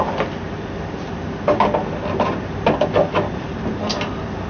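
Plastic grow tray of an Aspara hydroponic smart grower being set down and pushed into place on its base: scattered light knocks and clicks, most between about two and four seconds in.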